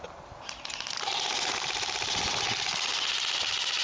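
An M16-style airsoft electric rifle firing full-auto: a rapid, steady train of clicks over a motor whine, starting about a second in and still going at the end.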